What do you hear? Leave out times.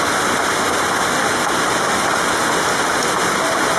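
Steady rain falling: an even hiss of many drops, with a few louder drop hits ticking through it.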